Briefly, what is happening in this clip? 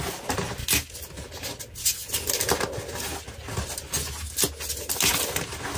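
Blocks of dyed gym chalk crushed and crumbled between bare hands: irregular dry crunches and sharp snaps as the chalk breaks into chunks and powder.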